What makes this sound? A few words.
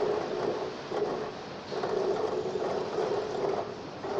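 machine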